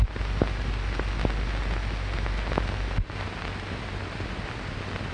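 Steady hiss and crackle of an early sound-film soundtrack, with a few scattered pops and a low hum that cuts off suddenly about halfway through.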